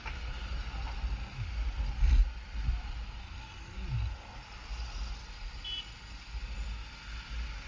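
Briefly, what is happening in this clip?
Riding a motorcycle through street traffic.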